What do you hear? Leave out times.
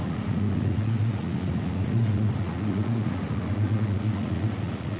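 Electric light rail train running from the front cab.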